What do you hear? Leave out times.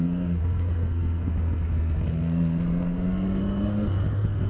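Motorcycle engine heard from the rider's seat, its revs repeatedly climbing and dropping back as the throttle is opened and closed in slow traffic.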